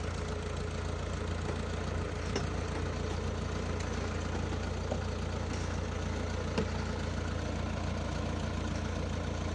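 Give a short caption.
Farm tractor's diesel engine running steadily under load, pulling a sugarcane planter through the soil.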